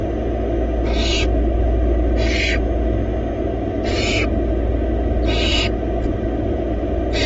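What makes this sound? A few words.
barn owl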